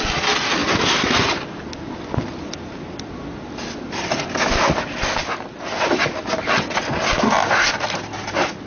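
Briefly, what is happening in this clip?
A machine being handled and lifted out of its white packing box: irregular scraping and rubbing of the packaging with a few knocks.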